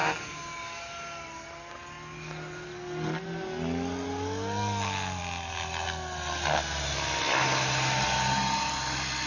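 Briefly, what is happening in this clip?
SAB Goblin 500 electric RC helicopter flying.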